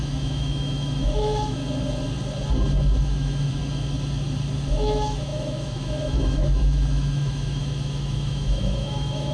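Okuma M560-V CNC vertical mill cutting 7075 aluminum under flood coolant: a steady machining rumble with a high spindle tone and coolant spray. The cut swells louder every three to four seconds.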